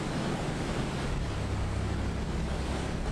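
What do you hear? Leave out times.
Surf breaking and wind on the microphone, over the steady low drone of a fishing boat's engine pushing through rough water.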